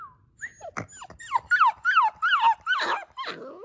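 Yellow Labrador puppy whining: one drawn-out falling whine, then a quick run of about eight high, falling whines, roughly three a second.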